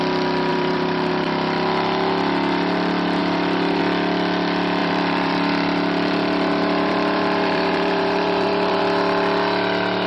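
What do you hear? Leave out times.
Chevrolet C10 pickup's engine held at high revs in a burnout, its rear tyres spinning against the pavement. The engine note stays steady and loud, with small shifts in pitch.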